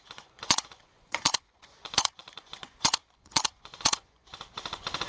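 Gas-blowback MP7 airsoft SMG firing a string of single shots, each a sharp crack with the bolt's clack, then a quick rapid run of shots near the end.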